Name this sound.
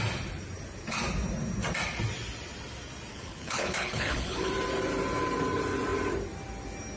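CNC machine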